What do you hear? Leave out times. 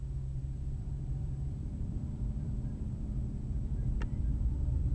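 Mercedes-Benz car driving slowly over an unpaved dirt path, heard from inside the cabin: a steady low engine and tyre rumble.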